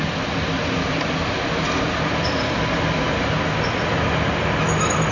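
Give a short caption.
ET22 six-axle electric freight locomotive running light at low speed, a steady rumble and hum growing louder as it approaches.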